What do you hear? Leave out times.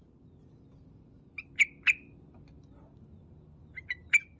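Yellow-vented bulbul calling.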